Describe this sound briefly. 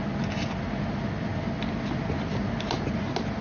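Scattered clicks and knocks of a small screwdriver and fingers working on a toy train's plastic chassis, over a steady hum.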